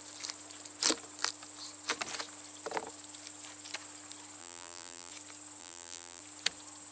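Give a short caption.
Knife scraping scales off crucian carp and knocking on a wooden board, in irregular sharp clicks and short scrapes. Underneath runs a steady high chirring of insects.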